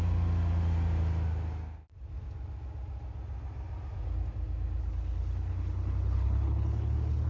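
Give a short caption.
Air-cooled flat-six engine of a 1987 Porsche 911 heard from inside the cabin while driving, its revs rising and falling through gear changes. It includes throttle blips to match revs on double-clutched downshifts.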